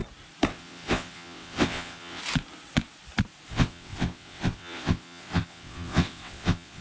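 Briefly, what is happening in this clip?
Mallet driving tent pins into the ground.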